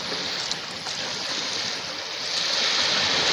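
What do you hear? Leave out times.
Sea surf washing on the shore.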